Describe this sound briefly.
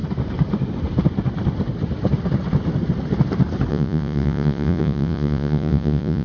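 Helicopter running close by.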